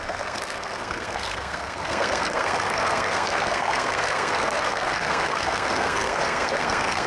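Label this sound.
stream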